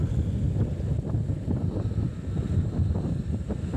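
Wind buffeting the microphone of a moving two-wheeler: a loud, gusty low rumble.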